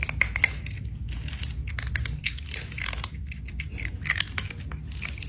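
Cat chewing and crunching food: irregular crunches and clicks, over a low steady hum.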